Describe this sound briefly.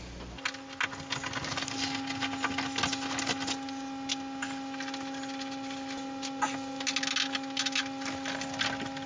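Scattered small clicks and ticks of a hand screwdriver working the screws out of a shower door track, over a steady hum.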